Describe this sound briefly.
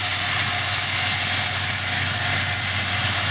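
Gulfstream business jet's two rear-mounted turbofan engines running at taxi power: a steady whine with thin high tones over an even rushing hiss.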